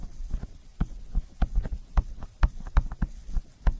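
A stylus writing on a tablet screen: a string of irregular taps and knocks, several a second, as the pen strikes the surface.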